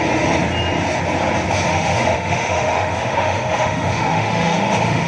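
Steady motor drone with a low hum, holding an even level without a break.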